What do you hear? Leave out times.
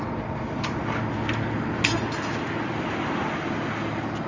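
An engine running steadily with a low hum.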